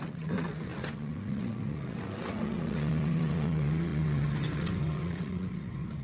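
An engine running steadily, growing louder toward the middle and easing off near the end, with the crinkle and crackle of plastic bags and bubble wrap being handled.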